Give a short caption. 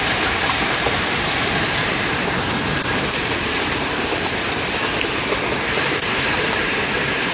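Heavy rain pouring steadily, a dense even hiss with many sharp drops ticking close by.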